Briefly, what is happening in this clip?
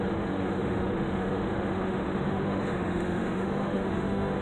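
Diesel engine of a Komatsu hydraulic excavator running steadily while it works a debris pile, its pitch rising briefly a couple of times.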